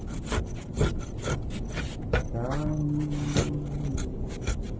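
Handling noise from a handheld phone: irregular rubbing and clicking on the microphone. A low, steady tone is heard for about a second and a half in the middle.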